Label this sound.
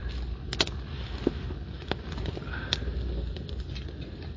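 wind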